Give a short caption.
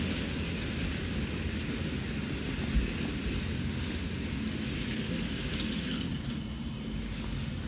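Battery-powered toy train motor running with a steady low whir.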